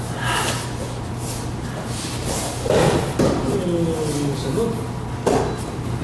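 A body hitting the foam floor mats as an aikido partner is taken down and pinned: one sharp, loud thud about three seconds in, a smaller thump just after, and another slap on the mat near the end.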